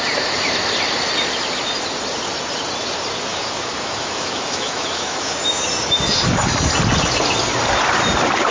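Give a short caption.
Night ambience of insects chirping in a fast, steady pulse over a faint hiss.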